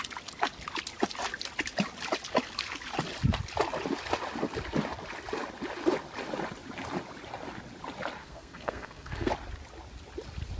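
A large dog splashing through shallow lake water as it bounds in after a stick, then swimming out; a quick run of splashes that thins out near the end.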